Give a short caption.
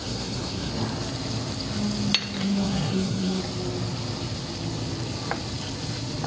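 Sliced vegetables sizzling steadily as they stir-fry in a frying pan.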